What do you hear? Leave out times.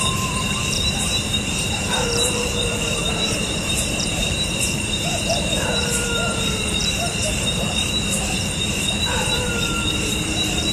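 Crickets and other insects chirring steadily.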